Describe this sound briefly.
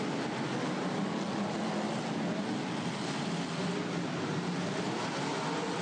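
Several demolition derby cars' engines revving hard at once, a loud unbroken din with pitches constantly rising and falling.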